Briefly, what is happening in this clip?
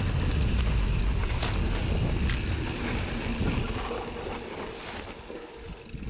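Rumble and rattle of a Canyon Strive enduro mountain bike running fast downhill on a dry dirt trail: tyre noise over dirt and stones with scattered clicks and knocks from the bike, mixed with wind buffeting the camera microphone.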